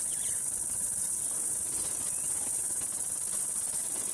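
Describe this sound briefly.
A steady, high-pitched chorus of insects trilling.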